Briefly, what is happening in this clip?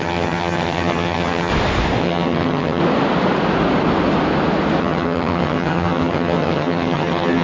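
Ocean surf washing onto a sandy beach: a steady rush of breaking waves that swells and eases slowly.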